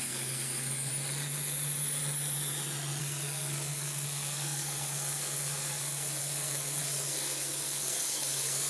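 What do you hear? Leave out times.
International Harvester hot farm pulling tractor's diesel engine running hard and steady under full load while pulling a weight-transfer sled, with a high turbo whistle that rises slightly and holds above the engine.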